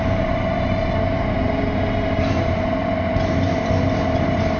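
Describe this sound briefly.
Single-engine light aircraft's piston engine and propeller running steadily at takeoff power through the takeoff roll, liftoff and initial climb, heard from inside the cockpit as a constant, loud drone.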